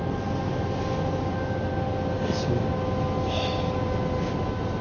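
Interior running noise of a Siemens Desiro HC (class 462) electric multiple unit: steady rumble of the wheels on the track with an even whine of several held tones from the electric drive, unchanging in pitch.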